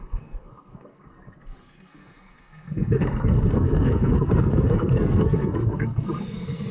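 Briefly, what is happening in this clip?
A scuba diver breathing through a regulator, heard underwater.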